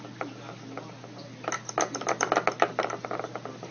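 Plastic bobblehead toy rattling in a quick run of rapid, irregular clicks about two seconds in, as its battery-driven vibrating bed shakes the figure.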